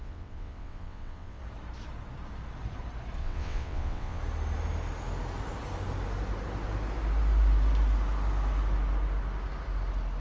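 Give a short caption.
Low rumble of road traffic.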